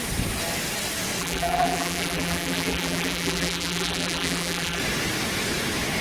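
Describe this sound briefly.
Steady hiss of steam escaping from a GWR Hall class 4-6-0 steam locomotive standing in steam.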